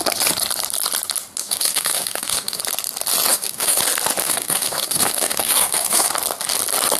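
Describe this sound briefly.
Foil trading card pack wrapper being torn open and crinkled by hand.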